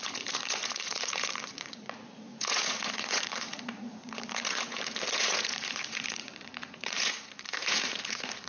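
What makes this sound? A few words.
plastic bag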